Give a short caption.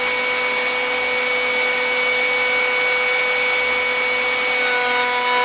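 Router in a router table running steadily with a high whine while a Freud drawer-joint bit cuts a board fed flat across the table.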